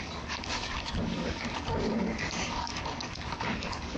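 Bulldogge puppy chewing kibble taken from a hand, a run of small irregular crunches and clicks.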